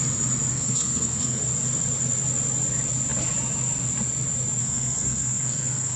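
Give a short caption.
A steady low hum runs throughout, with a thin, continuous high-pitched insect whine above it.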